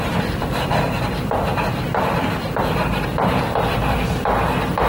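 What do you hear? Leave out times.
Chalk writing on a blackboard: an irregular run of sharp taps and short scratches as letters are formed.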